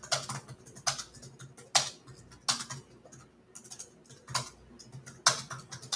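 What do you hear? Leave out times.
Typing on a computer keyboard: irregular keystroke clicks in quick runs broken by short pauses.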